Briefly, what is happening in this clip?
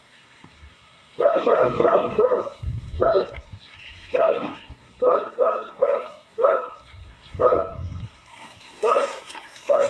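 A dog barking in quick runs of short barks, several runs with pauses between them.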